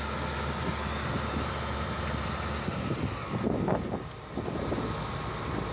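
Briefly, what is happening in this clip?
Komatsu D155A crawler bulldozer running close by: its diesel engine is loud and steady, and its steel tracks clank as it works the sand.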